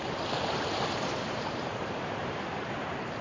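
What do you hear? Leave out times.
Steady rushing of water from an outdoor field recording.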